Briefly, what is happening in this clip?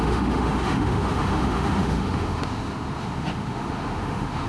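Toyota LandCruiser 200 Series driving slowly over a rutted, muddy dirt track, its engine running under light load and its tyres working through mud and stones.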